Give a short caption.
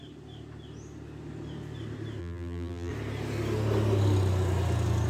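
A motor vehicle passing.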